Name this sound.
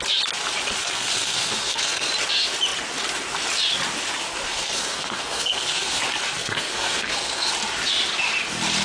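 birds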